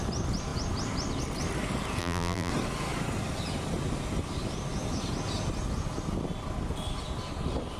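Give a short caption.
Roadside motor-vehicle noise.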